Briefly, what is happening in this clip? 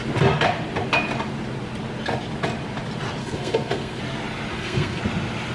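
Clatter of food packaging and cookware being handled at a kitchen counter.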